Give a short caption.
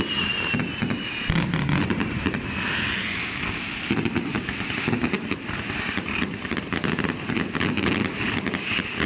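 Fireworks display: aerial shells bursting in quick, overlapping succession.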